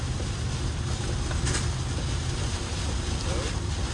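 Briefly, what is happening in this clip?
Cargo van driving through heavy rain, heard from inside the cab: a steady loud hiss of rain on the glass and body and tyre spray, over a low road-and-engine rumble.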